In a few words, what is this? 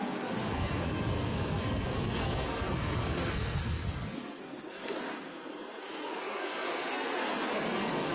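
ocean waves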